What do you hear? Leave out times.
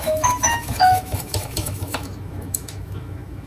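Scattered small clicks and taps of hand tools on smartphone parts during a repair.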